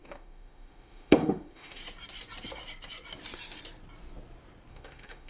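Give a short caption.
Wire whisk stirring a béchamel sauce of milk whisked into a flour-and-butter roux in a nonstick saucepan: a steady, quiet scraping.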